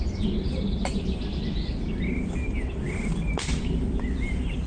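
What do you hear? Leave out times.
Woodland birds chirping and calling over a steady low background rumble.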